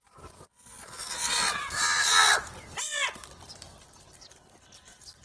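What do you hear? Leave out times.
House crows calling.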